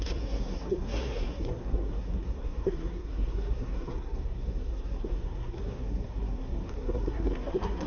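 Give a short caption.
Seawater sloshing and gurgling in the gaps between concrete breakwater blocks, over a steady low rumble.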